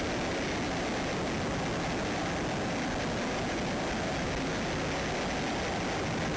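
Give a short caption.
Vehicle driving on a gravel track, heard from an onboard camera: a steady, very loud mix of engine and wind noise on the microphone, with no breaks or sudden events.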